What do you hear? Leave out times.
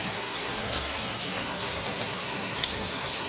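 Steady, even hiss like light rain, with a few faint ticks.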